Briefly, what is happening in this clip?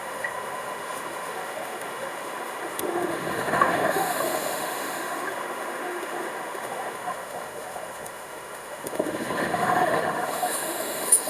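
Scuba diver breathing through a regulator underwater.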